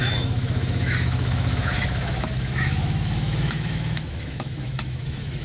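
Several sharp chops of a cleaver cutting a large fish on a wooden log block, over the steady low hum of an idling engine.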